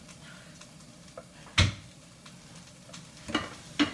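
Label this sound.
cookware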